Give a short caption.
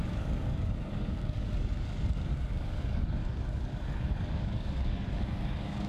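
A small engine running steadily, the drone of turf-maintenance machinery working the course.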